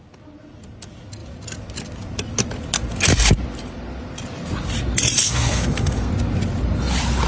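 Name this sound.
power drill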